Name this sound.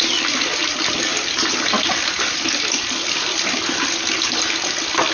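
rooster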